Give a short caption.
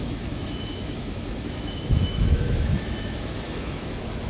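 CN diesel road-switcher and a cut of tank cars rolling slowly through a yard switching move: wheels rumbling and clacking over the rail joints.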